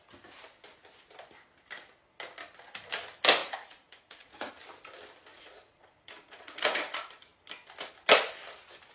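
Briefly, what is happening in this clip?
Hard plastic clicking and clacking of a NERF blaster being handled, its parts and attachments knocking and snapping in uneven bunches, with a few louder sharp clacks between quieter stretches.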